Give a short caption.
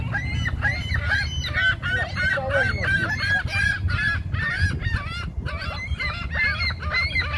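A flock of gulls calling: many short, overlapping cries repeated rapidly.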